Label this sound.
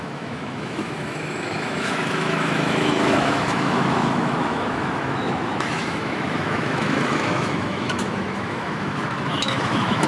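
road traffic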